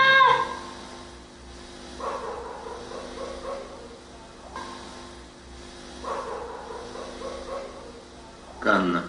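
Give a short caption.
A cat's long yowl.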